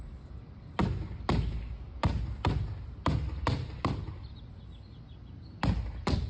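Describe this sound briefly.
A bare tree branch struck against a stretched painted canvas, about eleven sharp slaps.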